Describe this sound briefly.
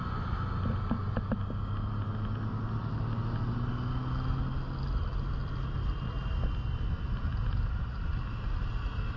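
Steady on-board riding noise from a motorcycle at town speed: a low engine hum mixed with wind and road rush.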